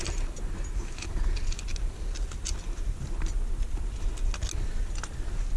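Wind rumbling on an action camera's microphone, with scattered sharp clicks of climbing gear and hands against the rock.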